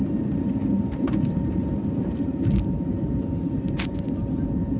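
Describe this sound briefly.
Jet airliner's engines at takeoff thrust, heard from inside the cabin over the wing: a loud, steady rumble as the plane accelerates down the runway and lifts off.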